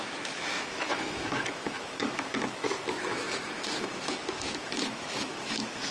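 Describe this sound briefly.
Small screws being turned out of a Casio Databank DB-150 watch's metal caseback with a precision screwdriver: many light clicks and scrapes of the bit in the screw heads.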